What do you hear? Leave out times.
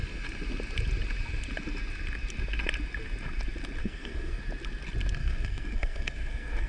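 Underwater ambience picked up by a camera submerged over a coral reef: a steady low rumble with a faint steady high hum, and many scattered sharp clicks throughout.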